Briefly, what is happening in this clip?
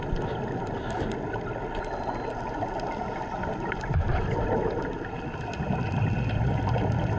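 Scuba regulator breathing heard underwater through a camera housing.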